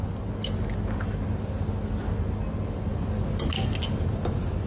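Light taps and clinks of an egg being cracked and separated with an egg separator over a bowl, with a louder cluster of sharp taps about three and a half seconds in, over a steady low room hum.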